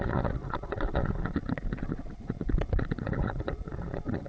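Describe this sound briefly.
Rumbling handling noise on an action camera's microphone, mixed with the clatter of a wire shopping cart being pushed across a smooth store floor: irregular knocks and rattles over a low rumble.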